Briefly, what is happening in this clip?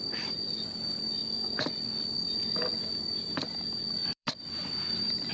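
Steady high-pitched insect whine, one unbroken tone, with a couple of sharp taps.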